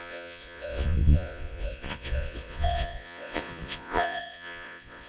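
Several cowbells on cows clanking irregularly as the animals move, short rings at a few different pitches.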